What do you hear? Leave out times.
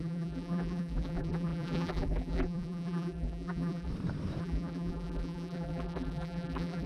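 Mountain bike descending a rough downhill trail, heard from a GoPro mounted on the rider. Wind rushes over the microphone, the tyres rumble over rock, and the bike rattles with frequent sharp knocks; a louder knock comes near the three-quarter mark.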